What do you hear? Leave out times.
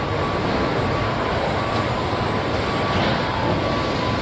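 Steady machinery din of a car body-shop assembly line, with a faint high tone that comes and goes.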